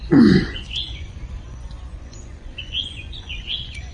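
Small birds chirping in short high calls, a few at a time. About half a second in, a man makes one brief voiced sound, the loudest thing here.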